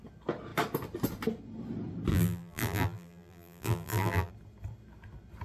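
A series of irregular sharp clicks and knocks, the loudest about two seconds in, from a can of black beans being handled on the kitchen counter.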